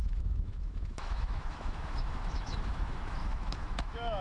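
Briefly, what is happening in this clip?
Wind buffeting the microphone with a steady low rumble, over quick footfalls on grass from footwork drills.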